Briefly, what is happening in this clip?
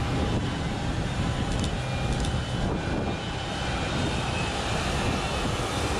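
Steady drone of a parked jet airliner, with a thin, high steady whine over it.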